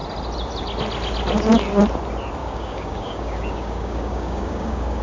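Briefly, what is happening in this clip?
A swarm of gnats and flies buzzing close around the microphone.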